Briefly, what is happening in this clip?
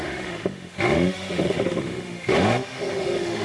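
BMW 135i's N55 turbocharged 3.0-litre inline-six, through a BMW Performance exhaust with the optional Y-pipe in place of the mid-box resonator, blipped in quick short revs from idle. About two dozen blips come in clusters, each rising sharply in pitch and falling back to idle.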